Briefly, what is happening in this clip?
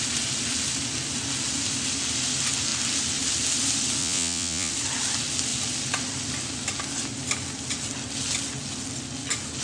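Fried rice sizzling steadily in fat on a flat-top griddle, with frequent sharp clicks and scrapes of metal spatulas pressing and turning it against the hot plate.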